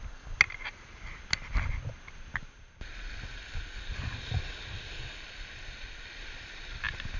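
Sea surf washing over shoreline rocks, with a low rumble of wind on the microphone and a few scattered sharp clicks.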